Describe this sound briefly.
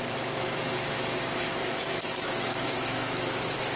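Steady mechanical hum, like a shop fan.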